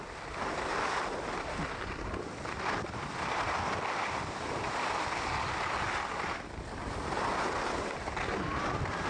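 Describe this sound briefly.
Skis hissing and scraping over packed snow on a fast downhill run, mixed with wind rushing on the microphone.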